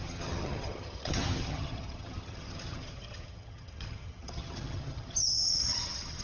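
BMX bikes on wooden skatepark ramps: a landing thud about a second in, tyres rolling on the ramp surface, then a short, sharp high squeal about five seconds in, the loudest sound.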